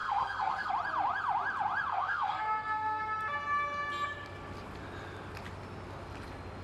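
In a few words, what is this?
siren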